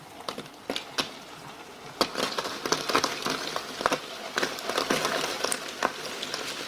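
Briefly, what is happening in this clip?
Dozens of dubia roaches sliding and tumbling out of a clear plastic container onto a cardboard egg flat. It is a dry, scratchy rustle and pattering of legs and bodies on cardboard and plastic. It comes in spells of denser clatter.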